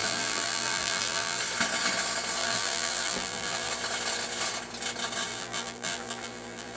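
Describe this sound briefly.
Rival microwave oven humming as it heats a full metal aerosol can of shaving cream.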